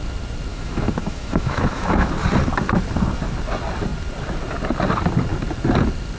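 Scattered knocks and light clatter of fishing gear being handled on a plastic kayak, over a steady hiss; the loudest knock comes about two seconds in.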